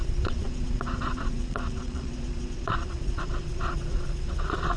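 Scattered light taps and clicks, about half a dozen, over a faint low steady hum, muffled as picked up by a GoPro sealed in its waterproof housing under water in a sink.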